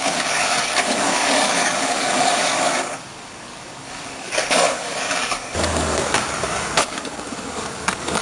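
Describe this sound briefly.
Skateboard wheels rolling over hard ground.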